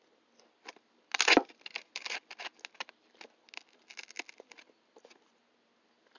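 Fork cutting and tearing through crisp rye toast on a paper plate: a loud crackly crunch about a second in, then further bursts of crackling near three and five seconds.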